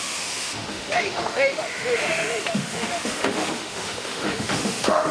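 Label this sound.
sheep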